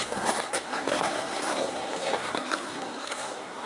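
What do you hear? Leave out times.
Skateboards rolling on rough asphalt. The wheel rumble swells and fades as riders push in toward the ledge, broken many times by sharp clacks of the boards popping and slapping down.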